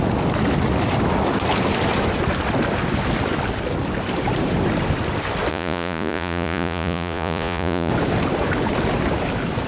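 Wind rumbling on the microphone over sea water washing against rocks, with a single short click about one and a half seconds in.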